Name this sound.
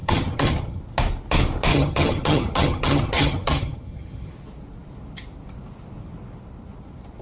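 tapping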